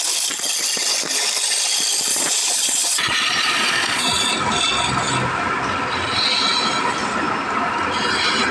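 Wood lathe spinning a wooden baluster while a hand-held chisel cuts into it: a rough scraping hiss with rapid rattling clicks. About three seconds in the sound changes abruptly and becomes steadier, with a low hum under the cutting.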